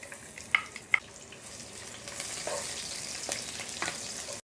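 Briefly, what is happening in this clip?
Sliced onion sizzling in hot cooking oil in a nonstick pan, stirred with a spatula that clicks against the pan now and then.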